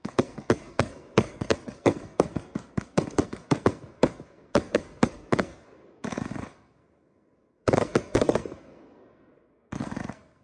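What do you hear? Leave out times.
Consumer firework cakes (compound batteries) firing.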